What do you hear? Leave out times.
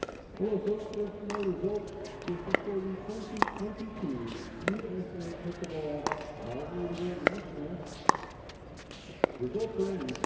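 Pickleball rally.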